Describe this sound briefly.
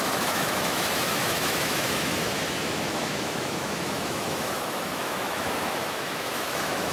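Ocean waves breaking in heavy shorebreak: a steady rush of surf and whitewater.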